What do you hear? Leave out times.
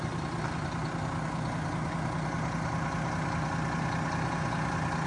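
Volvo FM450 tractor unit's 13-litre straight-six diesel idling steadily.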